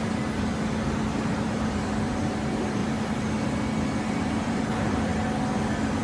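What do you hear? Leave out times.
Horizontal hydraulic baler running: a steady mechanical drone with a constant low hum.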